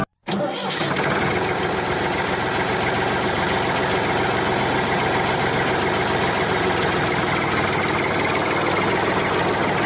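Tractor engine idling steadily, starting about half a second in after a brief silence.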